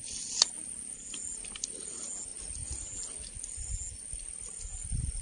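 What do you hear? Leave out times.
Insects calling.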